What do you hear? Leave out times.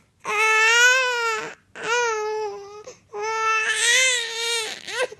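Infant crying during tummy time.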